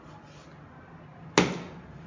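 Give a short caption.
Wooden stirring stick knocking against the sides of a plastic bucket as thick pukis batter is beaten by hand.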